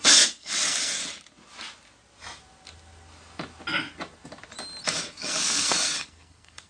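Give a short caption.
Cordless drill-driver spinning screws out of a scooter's plastic front cowl in several short runs, with many sharp clicks and knocks of screws and plastic between them.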